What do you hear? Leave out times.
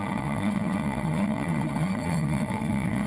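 Citroën Saxo VTS rally car's 1.6-litre four-cylinder engine at full load from inside the cabin, the revs climbing and dropping sharply at each upshift several times over.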